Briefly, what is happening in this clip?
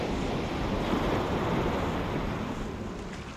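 Small waves surging in and washing over a rocky shore shelf, with some wind rumble on the microphone.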